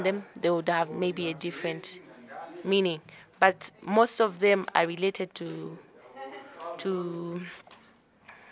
Visual Arts Council office, Lusaka, Zambia - Mulenga talking about her work...
We are with Mulenga Mulenga in the small office of the Visual Arts Council, in front of the computer screen. A lot of coming and going outside the boxed-up office in the entrance to the Henry Tayali Gallery. In these footage recordings, we are going with the artist on an audio journey through Mulenga's prolific work….
The entire recordings are archived at :